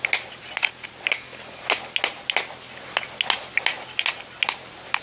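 Walnut being cracked open with a metal lever nutcracker and its shell broken apart by hand: a quick, irregular run of sharp cracks and snaps, several a second.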